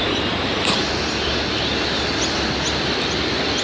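Steady outdoor background noise with faint, short, high bird chirps repeating every few tenths of a second in the second half, and a single click about a second in.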